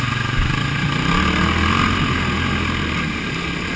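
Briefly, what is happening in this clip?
Off-road trail motorcycle engine idling steadily.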